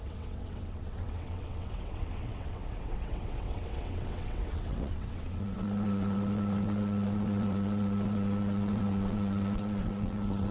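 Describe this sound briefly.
Mercury outboard motor on a microskiff running steadily at about half throttle, held there for its break-in, with wind on the microphone and the hull slapping through choppy water.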